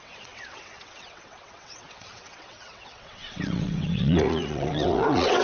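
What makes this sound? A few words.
tiger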